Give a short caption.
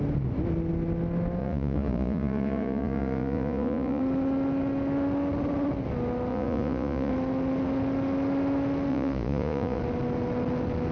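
Yamaha MT-09 inline-three engine running under way at road speed, heard from on the bike, with wind noise.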